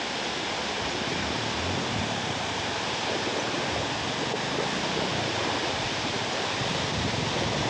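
Steady rush of water pouring from a dam, an even roar with no pauses. A few soft low thumps come about halfway through and near the end.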